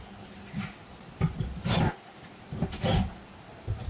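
A few short clicks and knocks of screws and a cordless drill being handled on a steel-tube frame and wooden workbench. The sharpest knock comes about two seconds in and a double knock about three seconds in.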